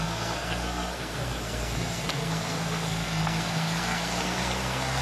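Car engine running with a steady low hum.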